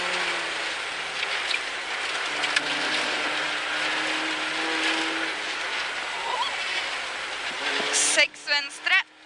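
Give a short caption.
Rally car engine heard from inside the cockpit, running hard at stage speed. Its pitch holds level for long stretches and drops a few times.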